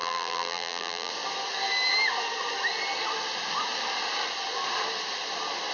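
A plaza fountain's many water jets spouting and splashing back down onto the paving: a steady rush of falling water.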